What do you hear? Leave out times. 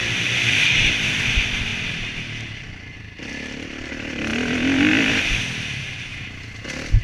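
Motocross dirt bike engine ridden hard on a dirt track, revs rising and falling through the gears. It starts abruptly.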